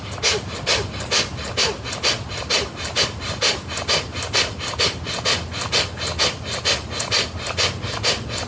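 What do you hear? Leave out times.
Rapid, forceful bhastrika/kapalabhati pranayama breathing.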